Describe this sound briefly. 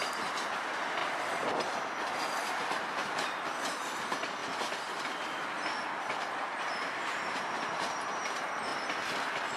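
MBTA commuter rail passenger coaches rolling past over yard trackwork: a steady rumble of wheels on rail with rapid clickety-clack over the joints and switches. Faint high wheel squeal comes and goes.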